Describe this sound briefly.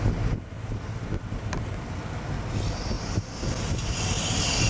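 Steady low rumble and road noise of a moving vehicle.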